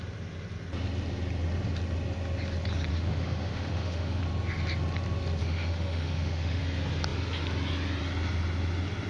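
Steady low engine drone of a dredging boat working on the river, stepping up in level about half a second in, with a tone rising in pitch late on. Faint crunching and clicking of a cat chewing fish scraps close by.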